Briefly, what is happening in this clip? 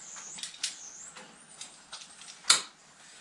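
Hammer blows on steel.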